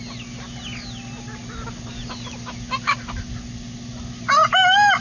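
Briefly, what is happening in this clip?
A flock of chickens clucking and cheeping throughout.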